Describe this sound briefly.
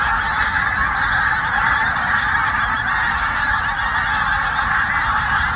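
A huge flock of pink-footed geese calling together as it takes flight after being flushed from a field: a dense, unbroken chorus of high-pitched contact calls from hundreds to thousands of birds.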